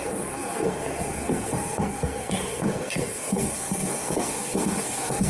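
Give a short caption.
Cooking utensils stirring.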